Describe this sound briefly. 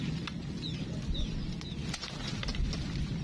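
Scattered sharp clicks and knocks of an airgun fishing rifle and its line reel being handled. A few short bird chirps sound over a steady outdoor hiss.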